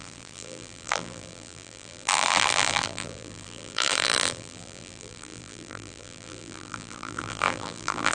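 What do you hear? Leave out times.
Plastic sewing clips clattering and clicking as they are unclipped and handled.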